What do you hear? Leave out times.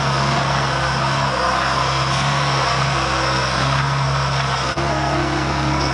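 Diesel engine of a John Deere crawler loader running steadily at work as it pushes over a tree.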